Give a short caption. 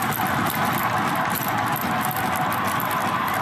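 Steady ice-rink arena ambience during a stoppage in play: an even hiss with faint rattling clicks and no clear single event.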